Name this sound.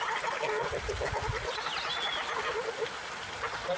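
duck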